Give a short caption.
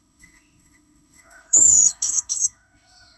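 Blue-crowned hanging parrot (serindit) giving shrill, very high calls.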